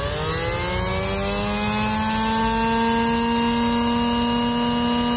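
Small electric motor spinning up, its whine rising in pitch for about two seconds and then running steady, over a low rumble.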